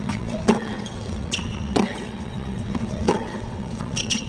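Tennis racquets striking the ball back and forth in a baseline rally on a hard court, a sharp hit about every 1.3 seconds.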